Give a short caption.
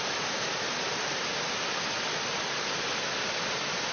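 Third Vault Falls, a waterfall, pouring down a rock face onto boulders with a steady rushing sound.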